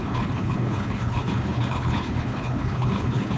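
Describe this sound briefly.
Extra-fine steel nib of a Lamy Safari fountain pen scratching on sketchbook paper in quick, short, irregular scribbling strokes, over a faint steady low hum.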